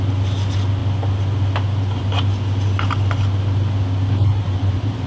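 Steady low hum of a small room, with a few faint light clicks and taps from small tools and materials being handled on a workbench.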